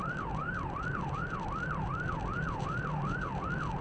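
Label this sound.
police siren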